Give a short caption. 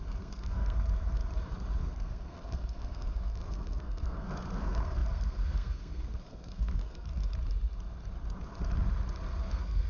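Wind buffeting the camera microphone as a snowboard runs down a packed-snow piste, with the board's edges scraping and hissing over the snow.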